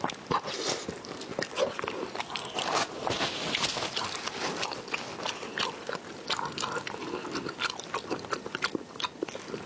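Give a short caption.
Close-miked wet chewing, biting and lip-smacking on a braised beef knuckle with tendon: a dense, irregular run of clicks and smacks.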